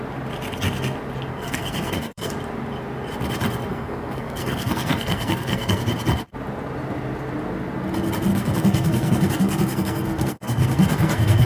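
Peeled fresh ginger being grated on a small handheld metal grater: a soft scraping rasp of repeated strokes, louder in the second half.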